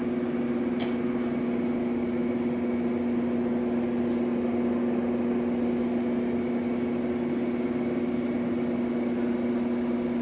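A steady mechanical hum with a couple of pitched tones, unchanging throughout, and a few faint clicks early on and about four seconds in.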